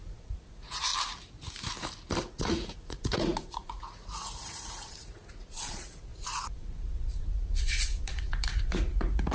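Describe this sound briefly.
Hands handling slime ingredients: scattered crackles, clicks and rustles as a small plastic container of toppings is emptied over a glass dish of slime, clay and foam beads.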